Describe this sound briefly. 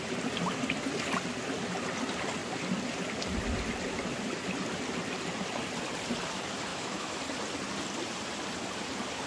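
Shallow mountain stream running over and between boulders: a steady rush of water with trickling.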